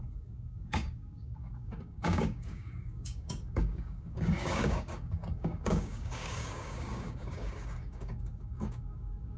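Cardboard box packaging being handled: a lid flap opened, a card insert lifted out and an inner cardboard tray slid out, with scattered knocks, scrapes and rustles.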